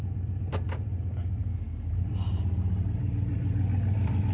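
1995 Ford F-150's engine idling steadily, heard from inside the cab, with two sharp clicks about a second in. A little after two seconds in, the engine note changes and gets slightly louder.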